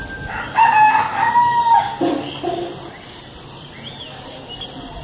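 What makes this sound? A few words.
rooster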